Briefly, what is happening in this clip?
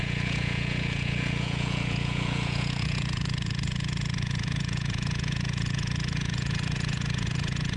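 Toolman LT5105 14-amp electric jackhammer hammering steadily without pause, its chisel bit breaking into an old concrete foundation.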